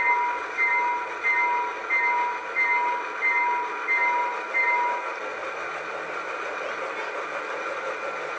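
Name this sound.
model locomotive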